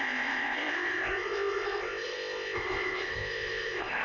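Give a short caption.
Radio-controlled truck's motor heard from on board.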